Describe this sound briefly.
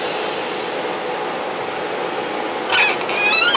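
Plasma Etch O2 plasma cleaner venting: a steady hiss of air flowing back into its vacuum chamber, easing slowly.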